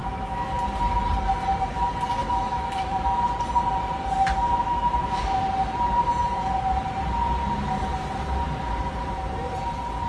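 Two-tone emergency vehicle siren sounding steadily across the city over a low background rumble.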